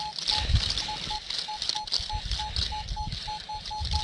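Minelab Equinox 800 metal detector sounding a string of short beeps at one steady pitch, about three to four a second and unevenly spaced, stopping near the end. It is a target signal that doesn't sound very good: likely a poor or junk target.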